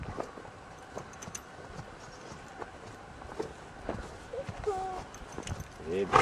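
A pony walking on grass while being led, its hooves faintly thudding. Near the end there is one short, loud, breathy blow from the pony.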